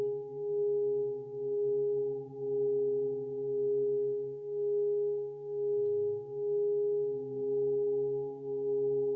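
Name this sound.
drone tone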